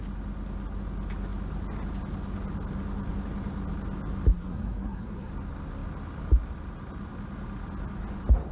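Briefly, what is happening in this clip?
Low, steady rumble of an idling tank engine.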